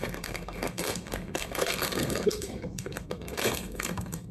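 Plastic packaging crinkling and crackling in short, irregular bursts as it is pulled open by hand.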